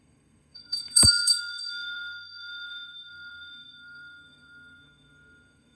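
A metal altar vessel clinks against something hard a few times with a knock, then rings like a small bell, a clear tone that fades away over about four seconds.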